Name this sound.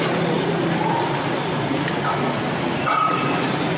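insects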